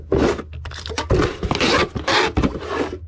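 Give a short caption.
Small cardboard shipping box being fetched, folded into shape and handled: irregular scraping, creasing and crinkling of cardboard.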